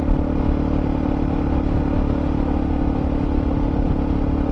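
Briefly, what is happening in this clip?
Motorcycle engine running steadily at cruising speed, heard from the rider's own bike with a low wind rush over the microphone.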